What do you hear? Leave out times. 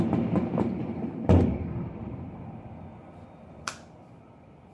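Fireworks display heard from a distance.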